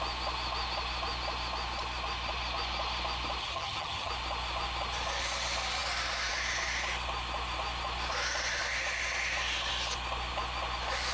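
Belt grinder running with its speed turned down while a steel knife blade is drawn across a Norax 100X abrasive belt to sharpen the edge. Three passes are heard, each a grinding hiss that rises in pitch, starting about five, eight and eleven seconds in.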